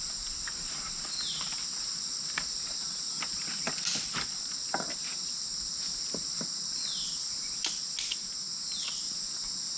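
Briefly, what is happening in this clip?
Steady high-pitched drone of forest insects.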